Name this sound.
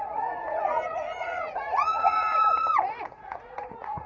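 softball hit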